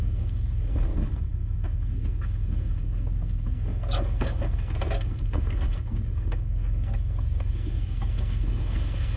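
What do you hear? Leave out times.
Off-road 4x4 driving slowly over a rough dirt track, heard from a bonnet-mounted camera: a steady low engine and wind rumble on the microphone, with a few brief rustling noises.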